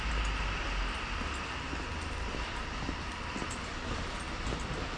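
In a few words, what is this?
train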